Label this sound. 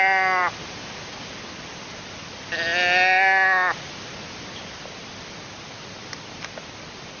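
bleat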